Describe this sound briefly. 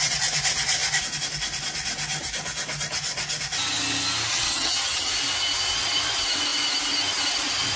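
Charred wooden hammer handle being scrubbed with a wire brush.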